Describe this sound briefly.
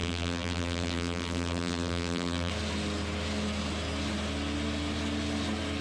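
Engine-driven Lebanon 718 silage processor running steadily while it chops standing corn and blows the silage up its spout: a constant low engine drone with a rough churning noise on top.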